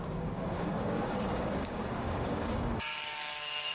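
A rough, even noise for about three seconds, then an electric angle grinder's steady whine begins abruptly; the grinder is being used to slit a PVC pipe lengthwise.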